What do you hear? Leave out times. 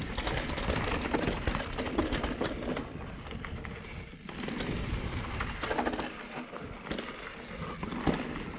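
Santa Cruz Megatower mountain bike descending a rocky enduro trail fast: continuous rattle and clatter of tyres and frame over stones and roots, with many small knocks.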